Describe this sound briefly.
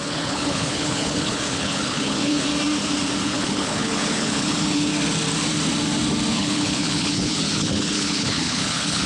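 Diesel engines of concrete mixer trucks and a concrete pump running steadily during a concrete pour: an unbroken engine drone with a constant low hum.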